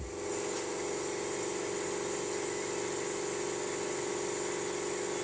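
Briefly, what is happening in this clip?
Steady hiss of compressed air fed into a cylinder of a BMC B-series engine during a leak-down test, with a steady hum beneath it. It starts and stops abruptly.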